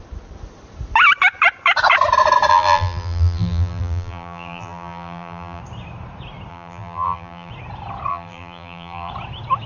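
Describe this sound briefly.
Turkeys gobbling.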